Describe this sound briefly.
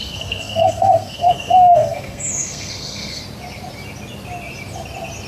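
Backyard birds calling.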